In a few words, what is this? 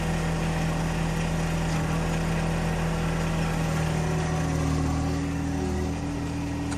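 tractor engine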